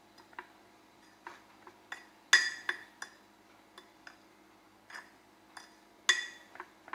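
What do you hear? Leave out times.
Metal spoon stirring dry crumbs in a ceramic mug, clinking against its sides at an uneven pace.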